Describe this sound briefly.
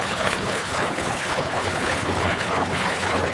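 Continuous splashing of a swimmer's kicking legs in river water.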